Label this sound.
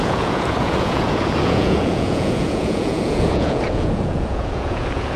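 ocean waves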